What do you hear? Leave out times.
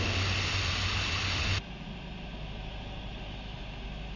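Rushing airflow and the steady drone of a light single-engine propeller airplane in slow flight with its landing gear down, heard through outside-mounted microphones. The level and tone change abruptly several times.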